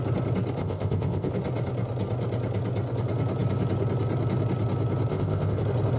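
Brother SE1900 embroidery machine stitching lettering at speed: a rapid, even needle rhythm over a steady motor hum.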